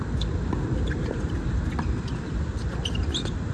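Tennis rally on a hard court: sharp pops of racket strikes and ball bounces about every half second to second, with several short high squeaks, over a steady low background rumble.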